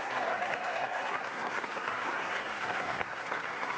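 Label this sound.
applause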